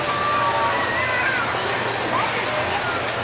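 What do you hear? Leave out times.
Scattered voices of people chatting on an open deck over a steady rushing background and a low hum.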